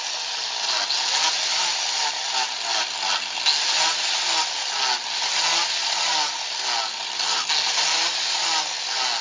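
Electric angle grinder with an abrasive disc grinding the metal ferrule at the joint of a knife blade and its bamboo handle: a steady motor whine under loud grinding noise that rises and falls as the disc bears on the metal. Near the end the grinding eases off while the motor keeps running.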